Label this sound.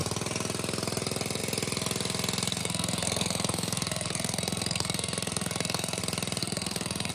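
mini bike engine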